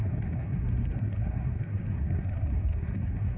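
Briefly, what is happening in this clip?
Car cabin noise while driving.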